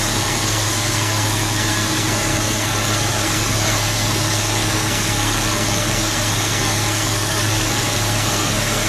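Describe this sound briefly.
Light aircraft's engine and propeller running steadily, heard loud inside the cockpit: a constant low drone under a strong rushing hiss.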